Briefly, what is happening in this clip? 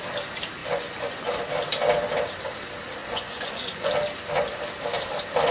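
Cold water running from a kitchen tap into a sink as freshly dug ramps are rinsed under the stream, with small splashes and clicks as the leeks and hands move through the water.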